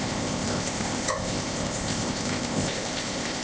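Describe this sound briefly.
Raw ground-beef slider patties sizzling on the hot grates of a gas grill as they are laid on, a steady hiss with scattered crackling pops.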